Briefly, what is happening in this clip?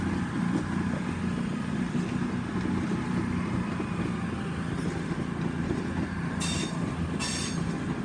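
A Class 390 Pendolino electric train passes with a rushing noise and a steady whine. After a cut comes the low, steady drone of a Class 221 Super Voyager's underfloor diesel engines as the unit moves slowly through the station.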